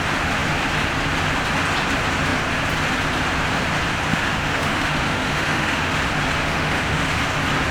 Sound effects > Natural elements and explosions
250723 235811 PH Strong rain on small backyard and metallic roof
Strong rain on small backyard and metallic roof (loopable). Recorded in July 2025 with a Zoom H6essential (built-in XY microphones). Fade in/out applied in Audacity.
atmosphere, downpour, white-noise, roof, dripping, backyard, rainy, Philippines, night, rainfall, metallic, relaxing, ambience, loopable, raining, cement